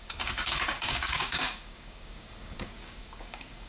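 Typing on a computer keyboard: a fast run of keystrokes lasting about a second and a half, as a username and password are entered into a login form, followed by a few scattered single clicks.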